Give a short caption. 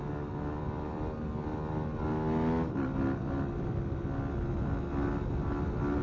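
Yamaha supermoto's engine pulling steadily in a wheelie.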